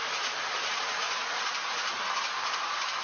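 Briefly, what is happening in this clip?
Tinplate O-scale electric model train running on metal track: a steady rolling whir with faint clicks of the wheels over the rail joints.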